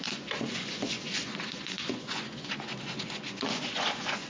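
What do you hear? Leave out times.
Canvas fabric being pulled by hand off the staples of a wooden stretcher frame: irregular small snaps and crackles.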